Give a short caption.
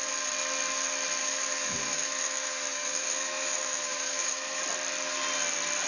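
Handheld angle grinder running steadily at constant speed with a high whine, its disc grinding down a cow's hoof claws during hoof trimming.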